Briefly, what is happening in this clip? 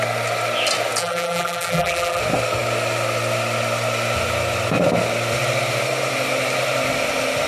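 Food sizzling steadily in a pot.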